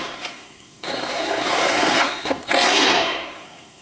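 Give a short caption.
Cordless power driver driving the bolts that fasten the door glass to the window regulator. It runs in three short spurts.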